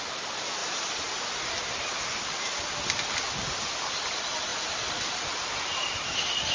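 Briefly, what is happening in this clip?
Steady outdoor background hiss.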